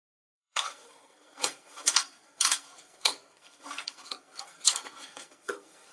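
Sharp metallic clinks and clanks of a T-handle wrench being worked on a motorcycle's bolt and knocking against its steel frame. About ten strikes come at irregular intervals, starting about half a second in.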